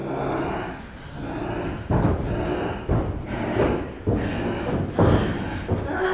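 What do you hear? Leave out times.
Pro wrestlers' bodies hitting the ring mat.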